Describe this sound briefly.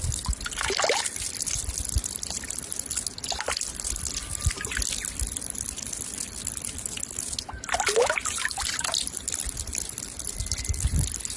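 Water trickling steadily from the open end of a metal pipe and splashing onto rocks. A few brief, sharper sounds stand out now and then.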